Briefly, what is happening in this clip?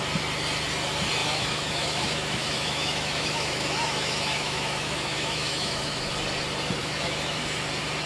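Steam locomotive standing with steam up, hissing steadily over a low steady hum.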